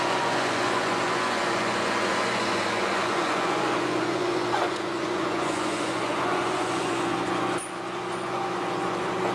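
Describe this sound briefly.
Engines running steadily under a tow through deep mud: a farm tractor pulling a vehicle on a winch cable, with the towed vehicle's own engine also running.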